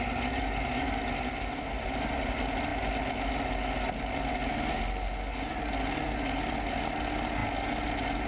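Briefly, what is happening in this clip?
Supercharged engine of a modified pulling tractor idling steadily.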